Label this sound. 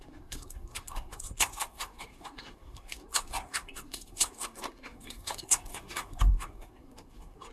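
snack chewing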